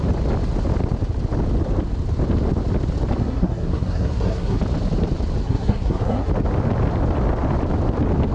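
Piper Pawnee tow plane's piston engine running steadily, with wind buffeting the microphone.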